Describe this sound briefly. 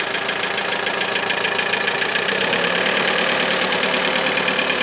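Cub Cadet 7360SS tractor's 1.7-litre Mitsubishi four-cylinder diesel running as the tractor is driven off a trailer.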